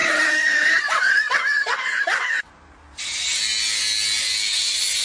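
High-pitched laughing and squealing for nearly three seconds, then, after a brief lull, a small electric hair clipper buzzing steadily.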